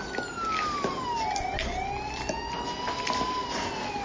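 Dog whining in one long high tone that slides down in pitch, then rises and falls again, begging for a strip of bacon held above its nose.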